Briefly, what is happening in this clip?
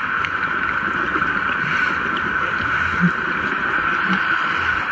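Underwater sound of a scuba diver breathing through a regulator.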